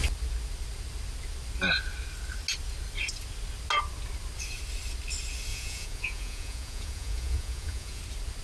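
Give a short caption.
Scattered metallic clinks and taps of a wrench and socket working on a fuel filter's rear banjo bolt, which is too tight to break loose.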